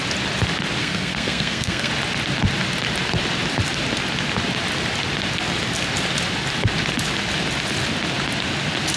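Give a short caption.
Steady rain falling: a continuous hiss broken by frequent irregular sharp taps of raindrops landing close by.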